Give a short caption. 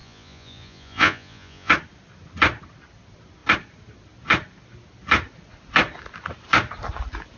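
Newly lit wood campfire crackling.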